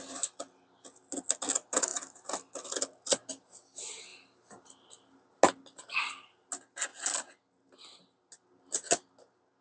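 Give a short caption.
Handling of a small utility knife and a cardboard box: irregular sharp clicks and short scratchy scrapes.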